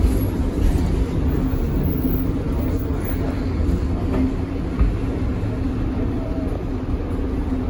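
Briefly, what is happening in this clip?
Tatra KT4D articulated tram running along the track, heard from inside the car: a steady low rumble with a faint steady hum, easing slightly in loudness over the stretch.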